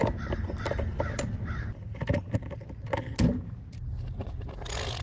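Ratchet and 8 mm socket clicking and knocking on the air cleaner housing bolts, with a sharp metal knock about three and a half seconds in. Crows caw several times in the background, harshest near the end.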